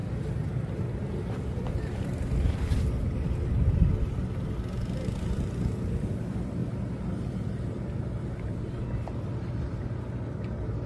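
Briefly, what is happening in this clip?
A boat engine running steadily with a low hum.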